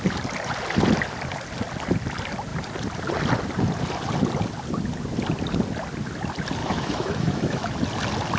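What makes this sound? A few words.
wind and water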